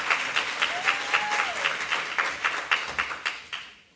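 Audience applauding, many hands clapping, dying away near the end.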